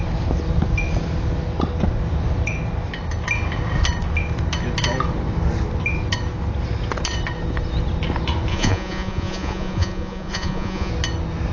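Metal flagpole halyard clips clinking irregularly against each other and the pole as the flag is clipped on, many small sharp clinks with a brief ring, over a steady low rumble.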